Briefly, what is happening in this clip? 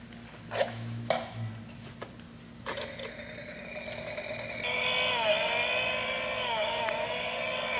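Small electric chainsaw run in short pulls of the trigger: a motor whine that holds its pitch.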